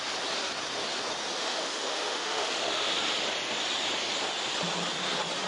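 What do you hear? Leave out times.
A high-pressure car-wash wand sprays a jet of water onto a car's front end, making a loud, steady hiss.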